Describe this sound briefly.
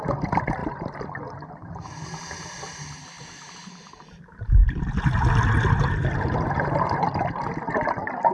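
Scuba diver breathing through a regulator underwater: a short hissing inhale.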